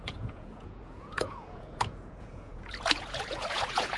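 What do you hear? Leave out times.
Bare feet in calm seawater.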